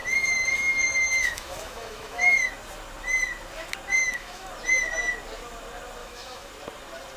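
Whistled notes at one high, steady pitch: one long note of about a second, then four short notes, with a single sharp click between the short notes.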